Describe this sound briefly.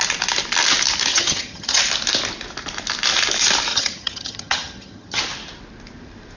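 Plastic wrapper of a football-card cello pack crinkling in bursts as it is torn open and pulled off the stack of cards.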